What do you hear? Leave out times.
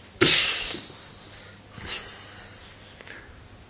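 A man sleeping off drink breathing heavily and wheezing in irregular bursts, with a few sharp clicks in between.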